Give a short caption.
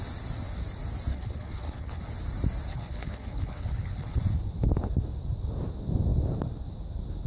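Comet Mega Lights class 1 ground fountain hissing steadily as it sprays sparks.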